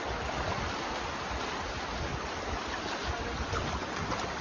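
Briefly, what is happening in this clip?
River water rushing steadily, with irregular splashes and knocks throughout. Low wind rumbles hit the microphone now and then.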